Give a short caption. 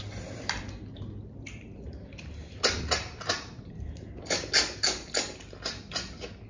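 Close-up eating sounds from snail curry eaten by hand: irregular slurps as snails are sucked from their shells.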